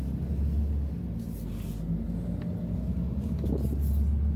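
Steady low rumble of a car driving, engine and road noise heard inside the cabin, swelling louder about half a second in and again near the end.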